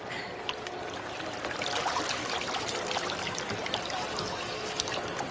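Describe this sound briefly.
Water sloshing and splashing in a shallow pool with divers moving in it, with many small splashes and clicks over a faint murmur of people.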